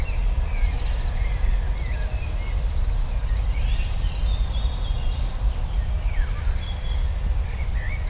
Berlin, Buch, Mittelbruch / Torfstich - wetland, nature reserve
18:00 Berlin, Buch, Mittelbruch / Torfstich 1